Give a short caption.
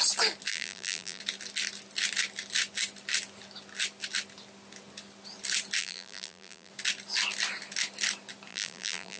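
A plastic 3x3 Rubik's Cube being turned by hand: quick runs of sharp clicks and clacks as its layers are twisted, broken by short pauses.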